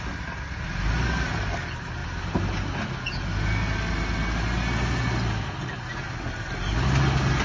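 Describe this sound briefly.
Jeep TJ Wrangler engine heard from a distance, revving up and easing off in several surges as it crawls up a rock ledge.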